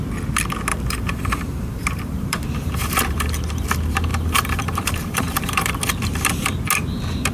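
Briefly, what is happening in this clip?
Irregular small clicks, taps and rattles as a miniature plastic trash cart is handled against the rear loader of a 1:34 scale diecast garbage truck model and set back down, over a low steady hum.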